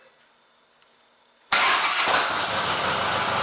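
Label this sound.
motorcycle engine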